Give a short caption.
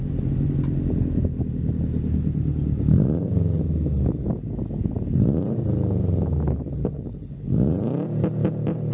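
A 2008 Nissan 350Z's V6 and a 2014 Subaru WRX's turbocharged flat-four revved in turn, one of them with its muffler deleted. Each rev climbs sharply and falls back to idle.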